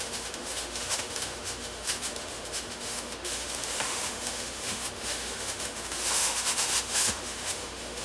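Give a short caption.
Packing material and cardboard rustling and crinkling as hands dig through an opened shipping box.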